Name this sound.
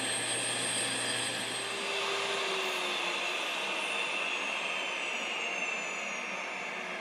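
grain mill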